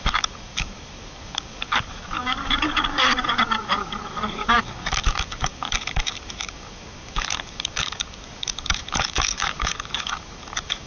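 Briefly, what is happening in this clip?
Irregular clicks, knocks and rattles picked up through an underwater camera housing.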